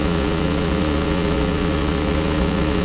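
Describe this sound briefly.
Steady electrical mains hum with a faint background hiss.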